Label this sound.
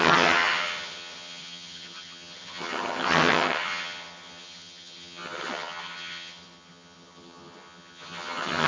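ocean waves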